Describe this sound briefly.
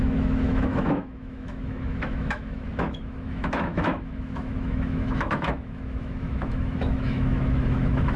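Plastic milk crates knocking and clattering as they are lifted, set down and stacked, a dozen or so short knocks over a steady low hum.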